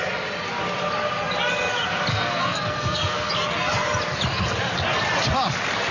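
Basketball bouncing on a hardwood court, with several sharp bounces in the second half, over the steady murmur of an arena crowd.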